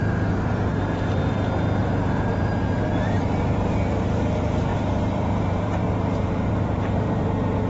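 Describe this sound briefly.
Twin electric motors and propellers of a Dynam Grand Cruiser RC model plane whining in flight.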